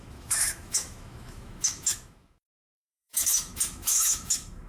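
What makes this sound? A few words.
hamster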